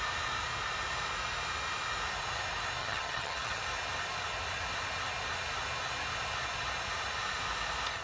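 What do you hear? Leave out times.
Electric heat gun blowing with a steady hiss, heating a solder-seal butt connector on a wire so that its solder melts and the sleeve shrinks.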